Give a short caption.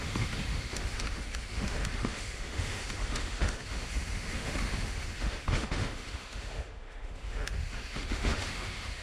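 Downhill mountain bike riding fast over a rough dirt trail: tyres rolling over dirt and rocks, with the bike clattering and rattling over bumps and wind buffeting the microphone.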